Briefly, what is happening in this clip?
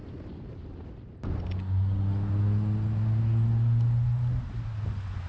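Wind buffeting the microphone.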